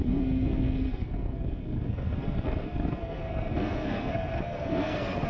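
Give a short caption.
A small MX 100 dirt bike's engine running at full throttle.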